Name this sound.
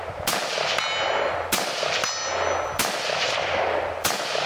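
gunshots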